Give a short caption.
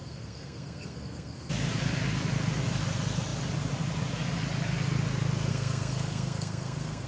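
Long-tailed macaques screaming.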